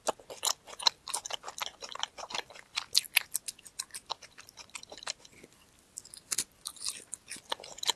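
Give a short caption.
Close-miked biting and chewing of thick cream-filled macarons with a chocolate-chunk topping: crisp crunches of the shell and chewing in runs of quick crackles with short pauses, played at double speed.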